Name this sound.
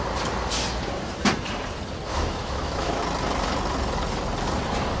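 traffic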